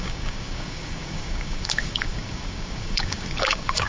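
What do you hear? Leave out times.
Scattered small clicks, ticks and light water splashes from handling a caught fish while a deeply swallowed hook is worked out of it, over a steady low rumble.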